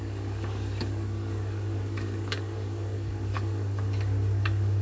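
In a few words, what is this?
hum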